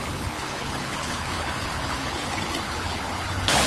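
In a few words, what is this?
waterfall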